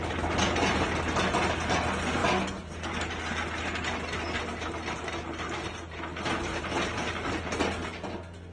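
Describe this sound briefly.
Hitachi ZX50 mini excavator running, its diesel engine holding a steady low drone while the hydraulics work the boom, arm and bucket.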